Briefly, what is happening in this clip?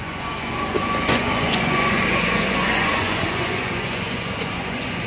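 A passing motor vehicle.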